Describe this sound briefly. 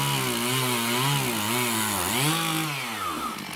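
Chainsaw cutting through boards on a wooden pallet stack, held at high speed in three long cuts.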